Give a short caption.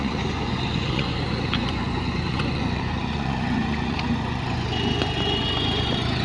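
Ford tractor's diesel engine running steadily under load as it pulls a puddling implement through a flooded paddy field.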